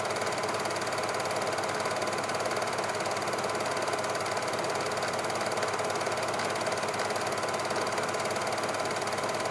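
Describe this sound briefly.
Super 8 cine projector running steadily, its mechanism giving an even mechanical whirr with a faint constant hum, unchanged throughout.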